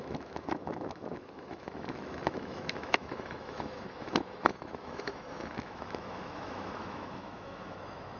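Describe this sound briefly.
City traffic noise and wind heard from a camera mounted on a moving bicycle, with many sharp clicks and rattles from the bike and camera mount over the pavement.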